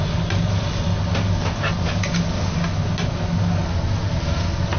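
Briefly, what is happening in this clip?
Kitchen machinery running with a steady low hum, with many scattered sharp clicks and knocks of utensils as fish cakes are being made.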